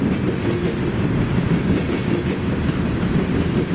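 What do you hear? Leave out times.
Loaded freight train of tank cars rolling past at a steady speed, a continuous rumble of steel wheels on rail with clickety-clack over the rail joints. Faint, brief high-pitched wheel squeals come and go.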